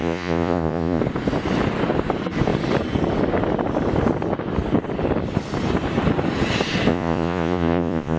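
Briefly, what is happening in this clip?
Boeing 777-300ER's GE90 jet engines running, a steady rushing noise with a faint higher whine rising and fading now and then, mixed with wind on the microphone.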